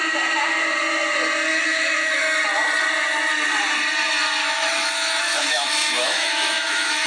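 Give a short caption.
Small quadcopter drone hovering, its propellers giving a steady whine of several tones at once that wavers slightly in pitch as it holds position.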